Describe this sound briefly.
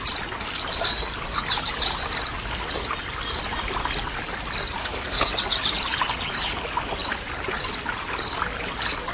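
Water running and splashing steadily, as from a small decorative fountain waterfall.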